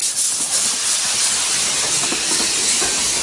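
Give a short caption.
Small 3-foot narrow-gauge steam locomotive passing close by with a carriage, its steam hissing loudly.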